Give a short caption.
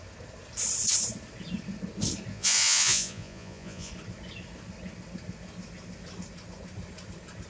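Compressed air venting from a WDM-series diesel locomotive.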